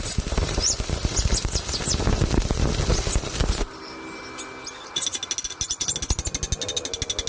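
Stick arc welding on steel plate: the arc crackles and sizzles unevenly for about four seconds, then stops. After a short quieter gap, a fast, even run of sharp clicks, about ten a second, follows as a tool knocks slag off the fresh weld bead.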